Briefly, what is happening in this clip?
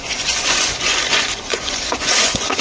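High-pressure water jet from a hose nozzle hissing into a rock crevice, with grit and small stones clicking and pattering, and a few sharper snaps.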